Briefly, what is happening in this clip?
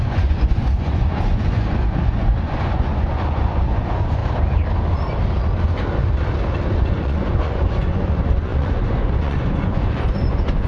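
Freight cars of a long train rolling past on the nearest track: a steady, even rumble of steel wheels on rail with clatter from the passing tank cars.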